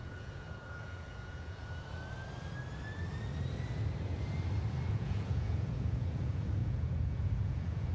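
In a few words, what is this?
jet engine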